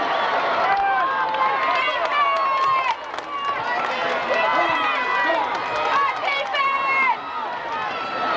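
Football crowd in the stands: many spectators talking and shouting at once close to the microphone, a steady mass of overlapping voices.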